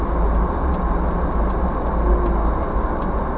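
Steady engine and road rumble of a car driving, heard from inside the cabin.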